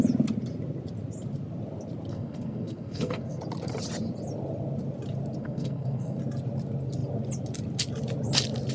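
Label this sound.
pouring liquid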